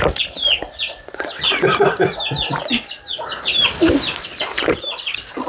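Chickens clucking amid many short, high, falling chirps. A sharp knock comes just after the start and another near the end.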